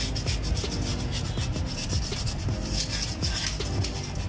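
Sandpaper rubbed by hand over the metal water pump mounting face of a Mitsubishi Canter 4D32 engine block, in quick, even back-and-forth strokes. The surface is being cleaned so the new pump's O-ring seals flat.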